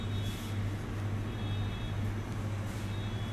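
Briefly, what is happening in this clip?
Steady low machine hum from the supermarket's refrigerated display coolers.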